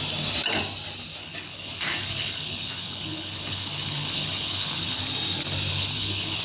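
Breadcrumb-coated potato cutlets deep-frying in hot oil, a steady sizzle, with two sharp taps about a second and one and a half seconds in.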